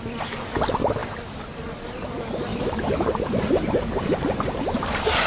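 Giant forest hog blowing bubbles through its snout in a muddy wallow: irregular bubbling and popping at the water's surface, with a brief louder rush of noise near the end.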